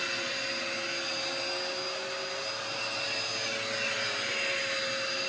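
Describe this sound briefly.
Red bagless upright vacuum cleaner running steadily with a high whine as it is pushed over carpet.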